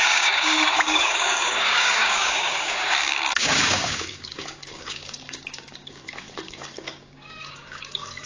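Water rushing steadily for about the first three and a half seconds, then much quieter, irregular splashing and sloshing as hands scrub a plastic toy in a basin of soapy water.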